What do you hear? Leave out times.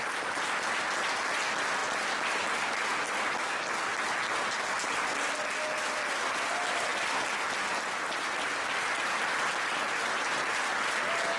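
Audience applauding steadily, sustained clapping from a large crowd.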